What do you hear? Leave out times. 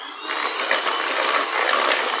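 Electric hand mixer running, its beaters whirring through a sugar mixture in a plastic bowl.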